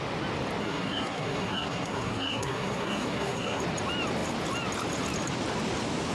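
Steady surf and wind noise at the shore. Over it, a run of short chirps, each rising and then falling in pitch, comes about three times a second from about half a second in to about five and a half seconds in.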